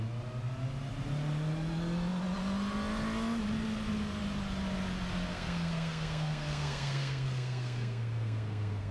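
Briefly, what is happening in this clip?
Honda CB650R's inline-four engine, A2-restricted to 35 kW, heard on board while riding.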